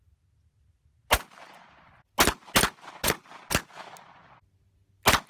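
Six pistol shots, each followed by a short echo: a single shot, then about a second later four in quick succession, then a sixth about a second and a half after.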